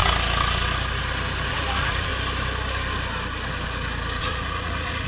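Eicher 480 tractor's three-cylinder Simpson diesel engine running steadily while it drives a Redlands round straw baler through paddy straw.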